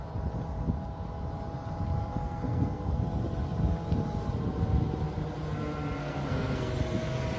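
Motor vehicles passing on the road alongside, their engine hum growing louder near the end, over a low irregular rumble of wind on the microphone.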